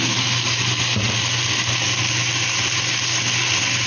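Chicken and spices frying in a pot with a steady hiss over a constant low hum, and a single sharp knock about a second in.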